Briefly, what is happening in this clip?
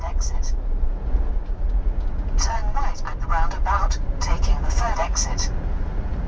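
Steady low rumble of a motorhome's engine and tyres heard inside the cab while driving on the road, with voices talking at intervals over it.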